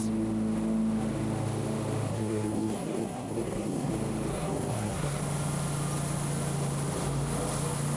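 Small gasoline engine of lawn equipment running steadily under load. Its pitch dips about halfway through and rises again near the end.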